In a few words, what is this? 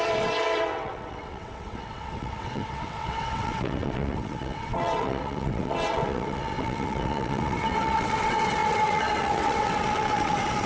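freight train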